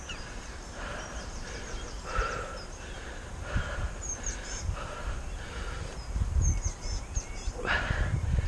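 Small birds singing in the hedgerows, a run of quick high chirps and trills, over an uneven low rumble of wind on the microphone that grows louder near the end.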